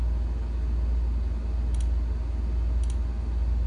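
A steady low hum with two faint computer-mouse clicks, about two and three seconds in, as keys are picked on an on-screen keyboard.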